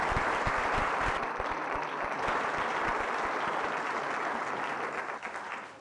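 Audience applauding, a steady wash of clapping that dies away near the end.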